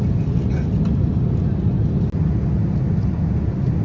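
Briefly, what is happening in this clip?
Steady low rumble of airliner cabin noise in flight.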